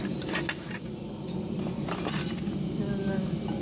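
Steady high-pitched insect chorus, cricket-like, throughout. A couple of light clinks about half a second in and a brief metallic ring near the end, as a set of stainless camping pans is handled.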